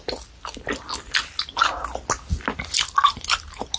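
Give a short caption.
Bubble gum being chewed.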